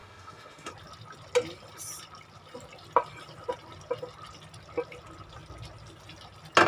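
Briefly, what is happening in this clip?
Beef stew bubbling in a cast-iron pot, with scattered light clicks and knocks from a wooden spoon stirring green beans into the pot.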